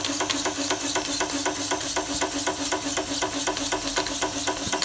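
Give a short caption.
Schoenner Vulkan live-steam model engine running on its first steam test, its slide valve not yet fully adjusted: a rapid, even chuffing of exhaust beats over a steady hiss.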